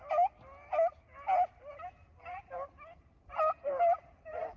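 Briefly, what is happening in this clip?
A pack of beagles baying as they run a rabbit: many short, overlapping barks and bawls from several dogs.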